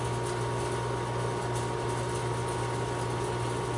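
Steady low machine hum with a thin steady whine above it, and a few faint light clicks of small steel pistol parts being handled.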